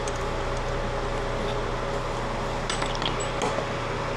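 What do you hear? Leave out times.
Light clicks and clinks of small metal parts and tools being handled at a benchtop CNC lathe after the cut.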